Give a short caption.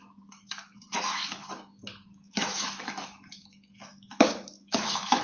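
A spoon stirring curd into mashed cooked rice in a stainless-steel bowl: wet squelching strokes in irregular spells.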